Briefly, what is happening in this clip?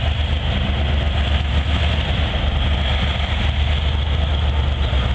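Metre-gauge diesel freight locomotive approaching and passing close by, its engine running with a loud, deep, steady drone.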